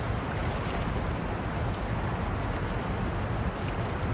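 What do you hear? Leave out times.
Steady rush of fast-flowing water below a dam, with a low steady hum underneath.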